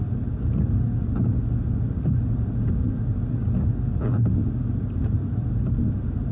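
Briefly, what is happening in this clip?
Steady low rumble heard from inside a car sitting out windy rain, with a few short knocks scattered through.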